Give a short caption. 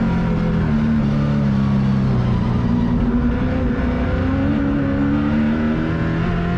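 Holden Torana touring car's racing engine heard from inside the cockpit at race pace, revs climbing through the gears and falling away under braking and downshifts.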